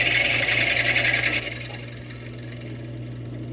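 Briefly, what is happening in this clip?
A homemade bench drill press driven by a washing-machine motor runs with a steady hum while an 8 mm bit drills through 5 mm steel plate without stalling.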